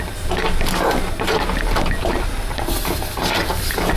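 A steel spoon scraping and knocking against a non-stick kadai in a repeated rhythm, about two or three strokes a second, as a thick coconut milk and sugar mixture is stirred while the sugar melts.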